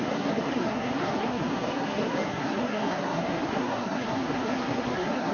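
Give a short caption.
Diesel-electric locomotive engines running steadily with an even drone.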